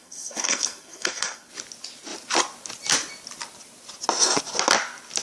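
A plastic slime tub being handled and its lid taken off, then the glittery slime lifted out: a string of sharp plastic clicks and crackles with short quiet gaps, loudest in a quick cluster about four seconds in.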